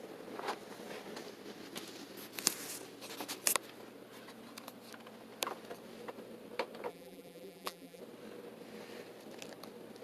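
Rubber soles of Converse canvas sneakers scuffing and tapping on a wooden floor: a dozen or so scattered short taps and scuffs, the sharpest a little under three and four seconds in.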